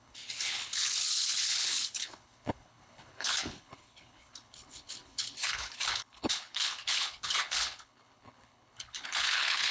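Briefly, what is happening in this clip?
Salt and pepper being dispensed over a raw joint of lamb.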